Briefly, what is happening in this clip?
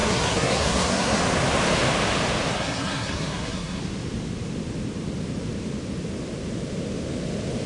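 Ocean surf breaking and washing up a sandy beach.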